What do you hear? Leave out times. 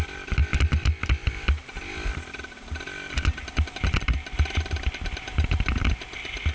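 Dirt bike engine running while riding a rough dirt track, picked up by a helmet-mounted camera, with many sharp knocks and thumps throughout.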